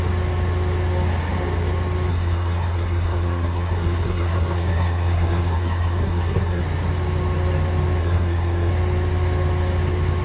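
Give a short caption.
Recycling truck's engine running steadily while its hydraulic grapple crane works: a strong low hum with a higher steady tone that drops out briefly now and then.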